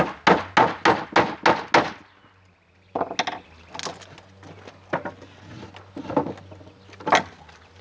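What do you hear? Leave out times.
Hammer driving nails into wood.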